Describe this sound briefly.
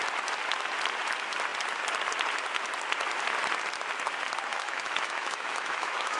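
Large theatre audience applauding steadily.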